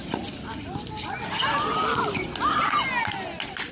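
Basketball game play: sneakers squeaking on the court surface, with a few sharp knocks near the end and players' voices.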